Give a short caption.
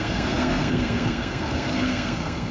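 Red double-deck Regional-Express passenger train passing close by at speed.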